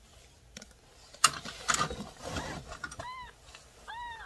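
A kitten mewing twice, short high mews that rise and fall. Before them come a sharp tap and a second or so of close rustling and bumping.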